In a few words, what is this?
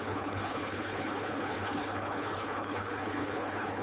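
water tap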